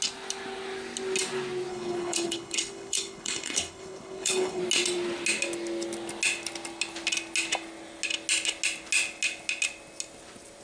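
Irregular metallic clicks and clinks, a few a second, as a thread-cleaning tap is turned in and backed out of an exhaust-stud hole in an LS cylinder head with a ratchet and tap handle. A faint steady hum sits underneath.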